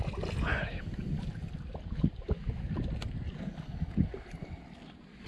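Wind buffeting the microphone, a low rumble that eases off toward the end, with a few short knocks and small splashes as a hooked carp is played in at the bank.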